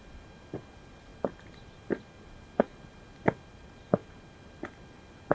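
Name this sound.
footsteps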